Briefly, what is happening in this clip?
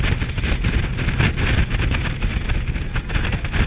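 Rigid inflatable boat running fast on open water, heard as a loud, steady rush. Heavy wind buffets the microphone over the hiss of water streaming past the hull.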